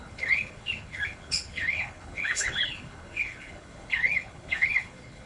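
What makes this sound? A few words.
thrush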